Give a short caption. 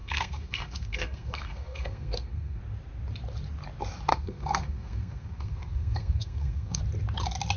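A dog chewing a raw carrot, with irregular crunches and bites, over a steady low rumble.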